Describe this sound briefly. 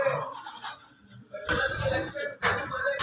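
Sharp clinks and knocks of handling against a wire bird cage.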